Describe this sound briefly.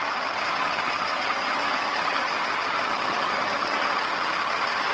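American LaFrance Metropolitan fire engine's diesel engine idling steadily.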